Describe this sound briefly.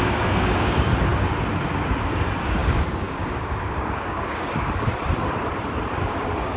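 Deutsche Bahn ICE high-speed trains running along the tracks, with a steady rumble of wheels on rail and thin, high wheel squeals now and then.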